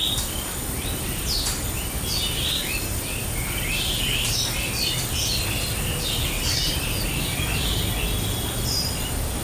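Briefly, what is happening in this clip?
Small birds chirping and twittering in the background, many short calls throughout, over a low steady rumble.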